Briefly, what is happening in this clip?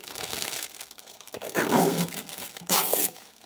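Clear plastic packaging bag being pulled off and crumpled by hand, crinkling and rustling in irregular bursts.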